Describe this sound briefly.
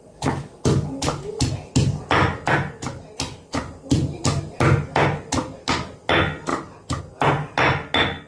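Stone pestle pounding garlic and chillies in a stone mortar.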